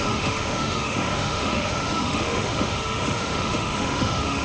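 Steady low rumble of a large sports hall's ventilation, with a faint steady hum over it.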